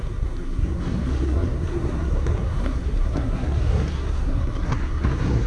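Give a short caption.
Aprilia Storm 125 scooter's single-cylinder engine running under way, mixed with wind noise on the microphone and the tyres on a wet, rough road.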